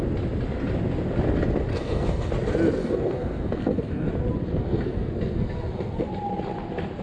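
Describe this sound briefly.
Skateboard wheels rolling over city pavement: a steady rough rumble broken by frequent small clacks over cracks and seams.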